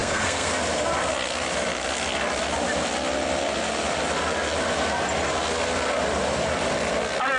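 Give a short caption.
Several autocross race cars racing together on a dirt circuit, their engines revving up and down as they accelerate, brake and shift, with the pitch rising and falling over and over.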